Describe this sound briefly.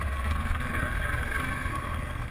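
Dirt bike engine running and revving up and down as it is ridden over rocky singletrack.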